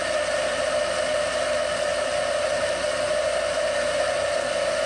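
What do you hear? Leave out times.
Chicago Electric portable band saw starting up and running steadily, its blade sawing slowly through a piece of steel with an even, unbroken whine.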